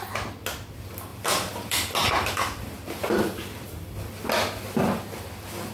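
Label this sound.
knocks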